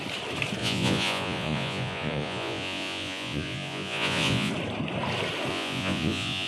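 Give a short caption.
Sea water sloshing against a small wooden fishing boat's hull, with wind on the microphone and scattered splashes and knocks as skipjack tuna are hauled in over the gunwale on a handline.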